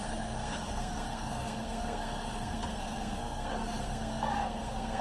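Chicken and vegetable gravy cooking in a cast iron skillet on the stove: a steady hiss with a low hum beneath, and a few faint short sounds about four seconds in.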